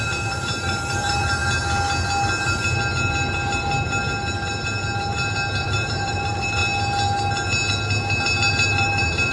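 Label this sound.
diesel locomotive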